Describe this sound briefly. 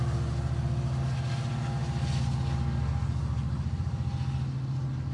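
Metrolink commuter train pulling away, its diesel locomotive under load giving a steady low engine drone mixed with wheel and rail noise, fading as the train recedes.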